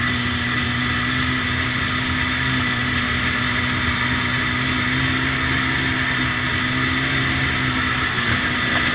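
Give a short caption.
Ski-Doo snowmobile engine running at a steady cruising speed.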